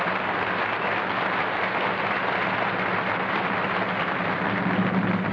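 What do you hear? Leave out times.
Audience applauding steadily over a low, constant hum.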